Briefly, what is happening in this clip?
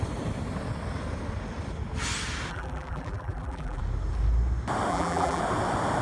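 Gas torch flame hissing steadily as it heats the base of a plastic Coca-Cola bottle.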